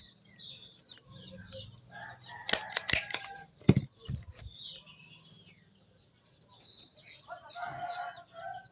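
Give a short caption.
A handheld stapler snaps through folded banana leaf.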